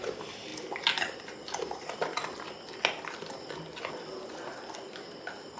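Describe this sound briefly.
Labrador retriever chewing and crunching pieces of carrot, a run of irregular crisp crunches.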